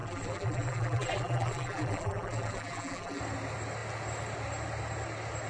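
Hydra mobile crane's diesel engine running steadily: an even, low drone.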